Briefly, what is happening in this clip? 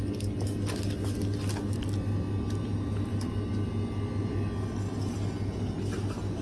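Steady low rumble and hum of the store.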